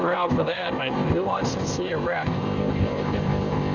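Steady road and wind noise inside a car cruising at highway speed, with a constant hum under it.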